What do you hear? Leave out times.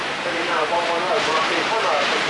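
Rushing white water on an artificial slalom course, a steady churning hiss, with a faint voice talking underneath.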